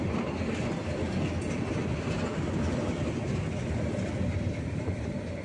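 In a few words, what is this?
freight train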